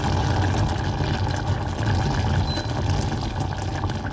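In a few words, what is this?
stirring pan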